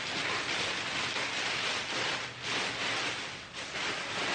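Green plastic air-pillow packing rustling and crinkling as it is pulled out of a cardboard box in handfuls, in repeated swells.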